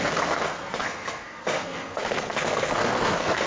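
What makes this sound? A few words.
firecrackers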